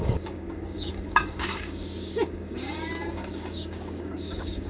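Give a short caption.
Farm animals calling.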